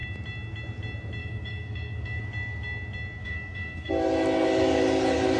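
Diesel locomotive air horn sounding one long, loud blast that begins about four seconds in, over the steady ringing of a level crossing's warning bell.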